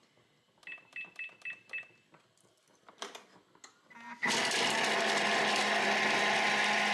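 A Thermomix gives a quick run of about five short beeps as it is set, then its motor starts suddenly about three seconds later and runs with a steady whir at speed 5, chopping a quartered onion and garlic cloves.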